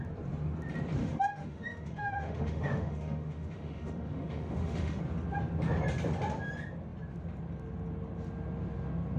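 Inside a MAZ 105 articulated city bus under way: a steady low drone of the drivetrain and road noise, with short squeaks and rattles from the body and a sharp knock about one and a half seconds in. A faint steady whine joins in during the last couple of seconds.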